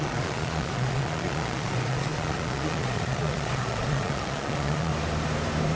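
Tour boat's engine running steadily under way: a constant low drone over a steady rushing noise, the drone shifting slightly in pitch about four seconds in.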